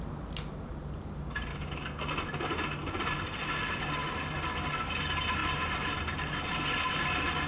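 Winding mechanism of a retractable shade-sail canopy being cranked, its gears and ratchet giving a steady rattling whir from about one and a half seconds in as the canopy is drawn out, after a single click. A faint steady low hum sits underneath.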